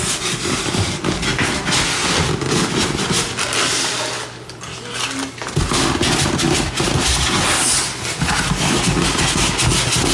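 Styrofoam packing insert rubbing and scraping against a cardboard box as it is worked loose by hand, with many short scratchy knocks and a brief lull about halfway.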